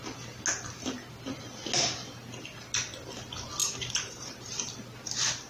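Close-up eating sounds: wet chewing and mouth clicks with a plastic fork tapping and cutting on the plate. They come as a scattered run of short sharp clicks, the loudest about one and a half seconds in.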